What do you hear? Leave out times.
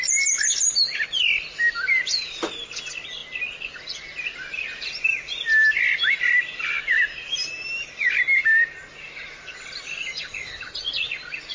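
Several birds singing and calling together: many short chirps and whistled notes overlapping.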